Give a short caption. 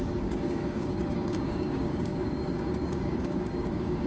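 Inside the cabin of a Boeing 737-800 taxiing, its CFM56-7B engines at idle: a steady low rumble with a constant hum and a thin high whine.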